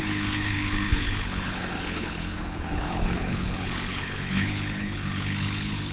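Boston Dynamics LS3 legged robot's onboard engine running with a steady drone as the robot walks, driving its hydraulic legs.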